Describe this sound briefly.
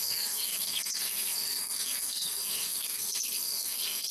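Mammotion Luba robotic lawn mower running as it mows, its electric motors giving a steady buzzing whir with a wavering low hum.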